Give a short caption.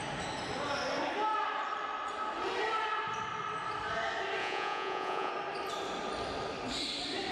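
Live futsal in an echoing sports hall: players' shouts and calls over one another, with the ball thudding as it is kicked and bounces on the wooden court.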